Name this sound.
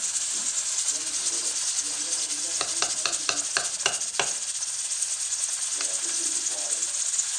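spoon stirring pot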